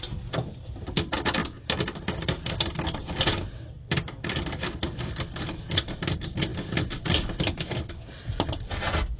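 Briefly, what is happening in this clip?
Large stainless worm-drive hose clamps (Jubilee clips) on a boat's engine exhaust hose being tightened with a nut driver: fast runs of ticking and clicking as the screw turns, mixed with knocks of tools against metal.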